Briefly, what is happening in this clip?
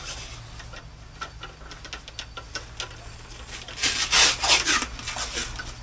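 Plastic stretch wrap being pulled off a hand roll and wound around a bundle of golf clubs.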